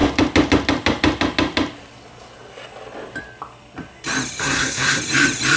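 Soap batter being hand-stirred in a plastic pitcher: a utensil clicks fast and evenly against the sides, about six times a second, and stops about two seconds in. From about four seconds in there is a louder rustling scrape with a regular pulse.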